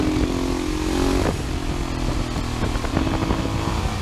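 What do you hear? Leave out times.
Supermoto motorcycle engine running under way, its pitch rising and dropping back several times as the rider accelerates and shifts, over a steady low rumble of wind and road noise.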